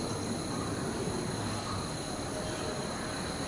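Steady low rumble of a Boeing 737's jet engines on final approach, heard from far off, under a steady high insect chirr.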